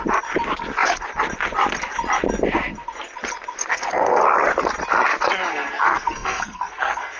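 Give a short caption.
Kangal shepherd dog making dog noises as it lunges at and tussles with a person, over scuffling and many short knocks of handling.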